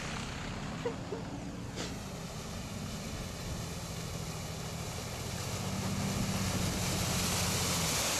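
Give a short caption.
Off-road 4x4 engines working under load while driving through deep forest-puddle water. Water splashes and surges in several long swells, over the rising and falling engine note.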